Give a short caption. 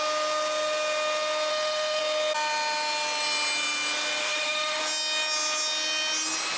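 Bosch plunge router running at full speed while a 45-degree chamfer bit cuts along the edge of a wooden panel: a loud, steady high-speed whine over the rasp of the cut.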